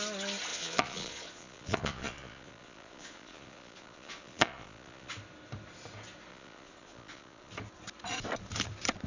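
Chef's knife cutting broccoli on a wooden cutting board: scattered sharp knocks of the blade striking the board, with a quick cluster of chops near the end.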